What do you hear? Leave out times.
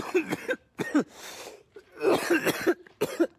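A man coughing hard in several rough fits after a hit of cannabis smoke from a glass water bong.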